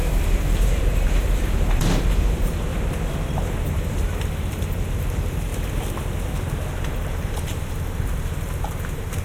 Boat 2022-05-03 19.36.33 In1
Short boat trip to cross the Aberdeen Typhoon Shelter(Aberdeen to Ap Lei Chau) in Hong Kong. Recorded with Sennheiser AMBEO Smart Headset.
field-recording, boat, Hong-Kong, Binaural